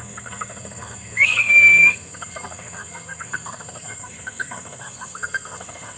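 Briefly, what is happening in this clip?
White-breasted waterhens calling.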